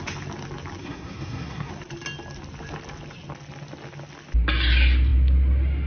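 Yellow fish broth simmering in a wok, bubbling and sizzling with small pops. About four seconds in it gives way abruptly to a low rumble and a brief scrape.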